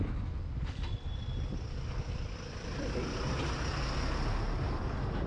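Wind buffeting the microphone and road rumble while riding on a moving two-wheeler; the rushing hiss swells around the middle and eases near the end.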